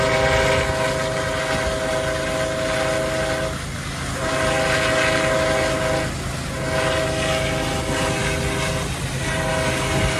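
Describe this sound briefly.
Diesel freight locomotive's multi-chime air horn sounding a string of long blasts with short breaks between them, over the steady rumble of the locomotives' diesel engines working a heavily loaded train up a grade.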